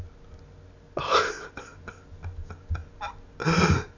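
A man's soft breathy laughter: a short exhaled chuckle about a second in and a brief voiced one near the end, with a few faint clicks in between.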